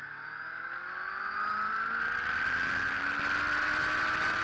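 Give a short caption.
Sport motorcycle engine under hard acceleration.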